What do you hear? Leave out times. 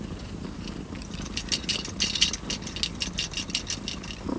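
Domestic cat purring steadily.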